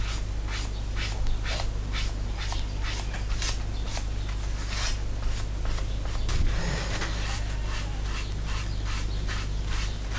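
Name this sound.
towel rubbing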